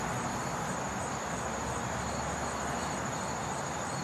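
Crickets singing outdoors: one keeps up a steady, high-pitched trill while a second, lower chirp repeating about three times a second comes in about halfway through, over a steady background hiss.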